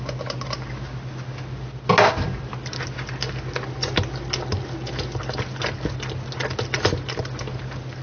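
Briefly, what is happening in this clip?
Silicone spatula beating soft shave soap paste in a plastic bowl: quick, irregular clicks and taps as it scrapes and knocks the bowl.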